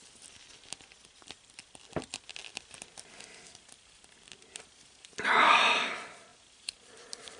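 Hard plastic model-kit parts clicking and creaking in the hands as a no-glue snap-fit piece is forced on, with one sharper click a little under two and a half seconds in. About five and a half seconds in, a louder rushing hiss lasts about a second.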